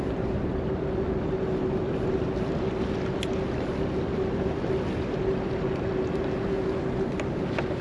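Bass boat's trolling motor humming steadily at one pitch under the low noise of wind and current, with two faint clicks.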